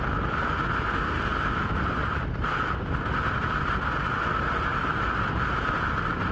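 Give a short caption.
Skydiving freefall wind rushing over a helmet-mounted camera's microphone: loud and steady.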